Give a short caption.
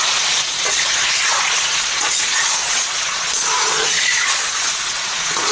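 Chicken pieces sizzling in hot ghee in an iron karahi, with a metal spatula stirring and scraping them in repeated strokes over the steady hiss of frying.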